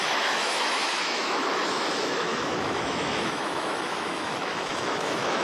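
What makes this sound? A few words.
wind noise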